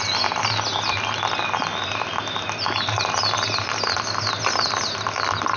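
Small birds chirping over and over, short falling notes. Under them a thin stream of hot water trickles from a kettle into a paper instant-soup cup.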